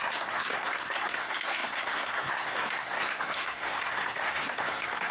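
Audience of several dozen people applauding, a dense, steady patter of clapping.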